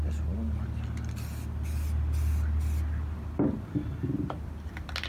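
Aerosol spray-paint can giving several short bursts of hiss in quick succession, then a single sharp knock about three and a half seconds in, over a steady low hum.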